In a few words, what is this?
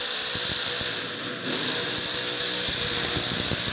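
hammer drill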